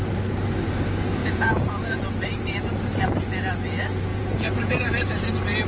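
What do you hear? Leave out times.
Steady low drone of a Mercedes-Benz 1218 truck's diesel engine heard from inside the cab at steady cruising speed, with road and tyre noise.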